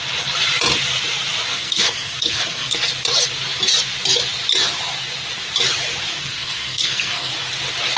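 Spice paste sizzling in hot oil while a metal spatula stirs it around the pan, with repeated short scrapes and knocks of the spatula against the pan over the steady sizzle. The sound drops out for an instant near the end.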